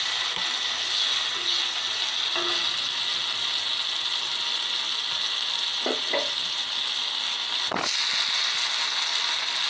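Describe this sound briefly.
Seer fish (vanjaram) slices sizzling steadily in shallow oil on a cast-iron dosa tawa. A steel spatula clicks and scrapes against the pan a few times as the fish is turned.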